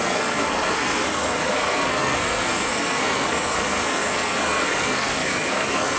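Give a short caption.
Light military helicopter running on a ship's flight deck with its rotors turning: a steady high turbine whine over rotor noise.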